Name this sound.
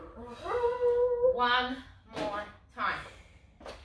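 voices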